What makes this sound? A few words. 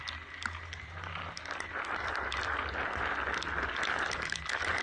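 rain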